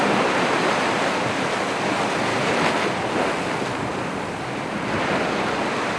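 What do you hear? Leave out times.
Surf breaking in a rough inlet with wind buffeting the microphone, over the faint steady hum of a boat engine.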